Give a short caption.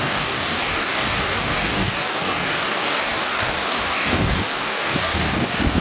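Clinton River, a clear mountain river, rushing over shallow stony rapids in a steady loud hiss.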